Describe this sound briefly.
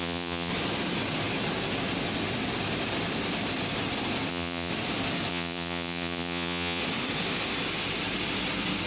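Plastic pulveriser running at full speed, a steady rush of noise from the grinding mill and its blower pushing powder through the cyclone, with a low steady hum underneath.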